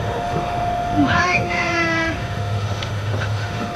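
A single high, drawn-out cry, about a second long, that falls in pitch at first and then holds steady, heard over a faint steady hum.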